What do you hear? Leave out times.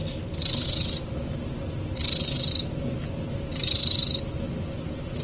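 Domestic cat purring steadily while being stroked.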